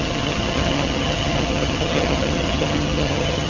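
Steady hum of a Tyne and Wear Metrocar standing at an underground platform with its doors open, a low rumble under a few faint steady tones.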